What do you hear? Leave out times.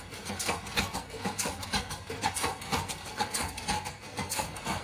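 Belt-driven mechanical power presses running steadily while stamping and drawing sheet-metal lamp-holder screw shells: a fast, continuous clatter of press strokes over a steady machine hum.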